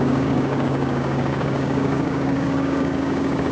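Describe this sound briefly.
Helicopter running close by, heard from its open door.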